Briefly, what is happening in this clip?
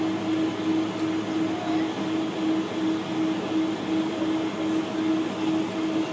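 Cabin noise of a Boeing 777-200ER taxiing on its Pratt & Whitney PW4074D engines at low thrust.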